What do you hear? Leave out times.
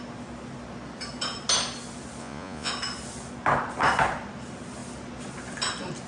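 Salad bowls and utensils clinking and knocking against each other and the stone countertop.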